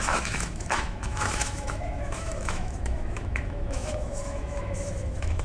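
Paper slips rustling and crinkling as a hand stirs through a plastic basket of folded paper chits, busiest in the first couple of seconds, with a sharp click at the start and another about a second in. After that, lighter rustles and a few soft ticks as slips are picked out and laid down.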